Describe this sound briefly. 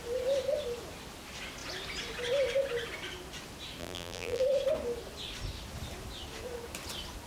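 Birdsong.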